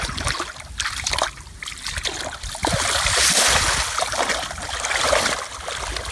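Water splashing and trickling, with scattered small knocks and a brief louder rush of water about halfway through.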